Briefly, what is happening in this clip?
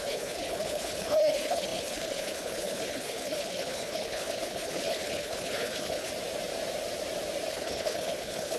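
Stream water rushing over rocks in a narrow rock canyon: a steady rushing noise with a strong humming band in the low middle.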